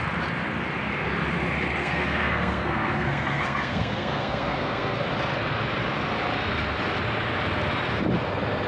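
Motorcycle riding along a road: a steady, dense rush of engine and wind noise, with a brief thump about eight seconds in.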